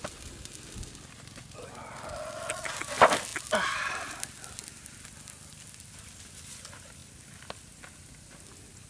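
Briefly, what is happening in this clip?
Crackling and sizzling from the fish grilling.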